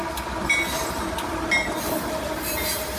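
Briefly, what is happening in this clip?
A Union Pacific rock train passing.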